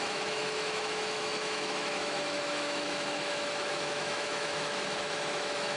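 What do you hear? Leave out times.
HDPE pipe extrusion line running: a loud, steady machinery noise with a few constant hum tones.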